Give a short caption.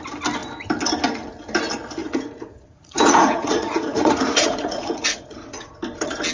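Irregular scratching, rustling and clicking on the wood of a budgie nest box as it is handled.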